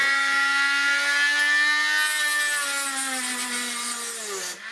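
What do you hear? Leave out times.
Handheld rotary tool (Dremel-type) cutting into a thin front panel.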